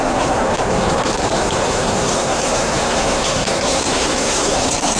Rgere was heavy snowing through the last night. The trees are covered in snow...
Utenos rajono savivaldybė, Utenos apskritis, Lietuva, 27 January, ~17:00